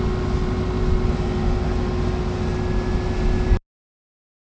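Steady engine running under a rumble of wind on the microphone, with a constant hum; the sound cuts off abruptly near the end.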